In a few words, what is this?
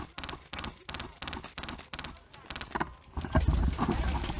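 airsoft gun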